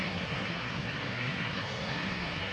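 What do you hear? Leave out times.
Floatplane engine running with a steady, unbroken drone.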